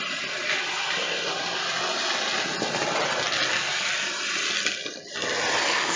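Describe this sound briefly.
Hornby OO gauge BR Standard 9F model locomotive running round the track: a steady whirr of its electric motor with the rumble of wheels on the rails.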